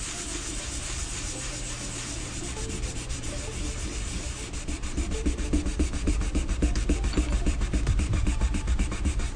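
A wad of tissue rubbed hard back and forth on a wooden desk top, scrubbing off spilled thread lock that has started to dry. The strokes quicken and grow louder through the middle and stop abruptly near the end.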